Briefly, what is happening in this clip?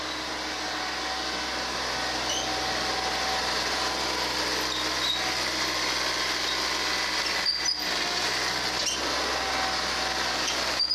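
Ford LGT14D garden tractor's three-cylinder diesel engine running steadily while the tractor moves.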